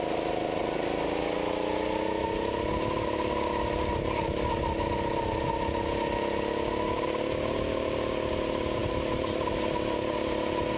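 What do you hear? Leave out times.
Go-kart engine heard from a camera mounted on the kart, running hard through a lap. Its pitch climbs and sags with the track.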